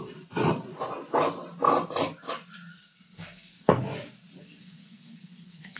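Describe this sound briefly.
Large tailor's scissors cutting through brocade blouse fabric, the blades and lower blade grating along the cardboard cutting board.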